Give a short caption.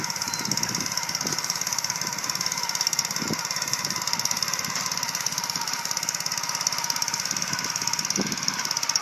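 Walk-behind core lawn aerator running.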